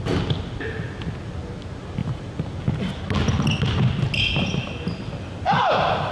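A basketball dribbled on a hardwood gym floor, with a quick run of three bounces in the middle. Sneakers squeak briefly on the court.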